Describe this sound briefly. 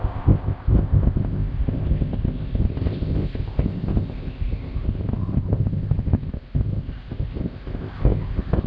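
Wind buffeting the microphone: a gusty low rumble that rises and falls unevenly.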